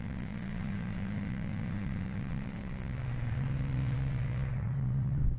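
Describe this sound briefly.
A motor engine drones steadily nearby.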